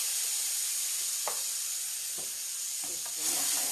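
Prawns and white wine sizzling in a hot frying pan as the wine boils off, a steady hiss. There are two sharp knocks in the middle, and near the end a wooden spoon stirring through the pan.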